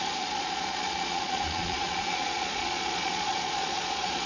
5.20pm train departing Swanage for Norden. Recorded using the on-board microphones of a DR-05 with windshield.